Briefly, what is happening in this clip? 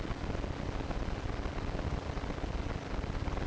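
A steady, even hiss like static, with a faint steady hum under it.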